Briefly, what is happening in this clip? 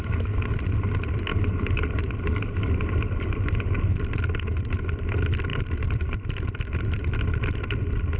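Mountain bike ride over a rough grassy dirt track: a steady rumble of wind and rolling on the microphone, with many small clicks and rattles from bumps in the ground.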